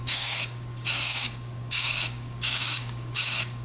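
Aerosol spray can of primer spraying in short bursts: five quick hisses, each about a third of a second long and a little under a second apart, over a steady low hum.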